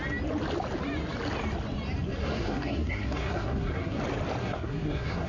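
Indistinct chatter of several people's voices over a steady low noise of wind and lapping water.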